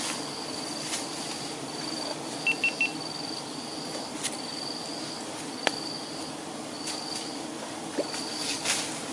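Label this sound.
insects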